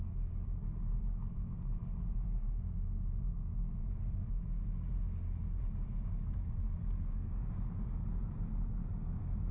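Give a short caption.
Steady low rumble of a car's road and engine noise, heard from inside the cabin while driving slowly.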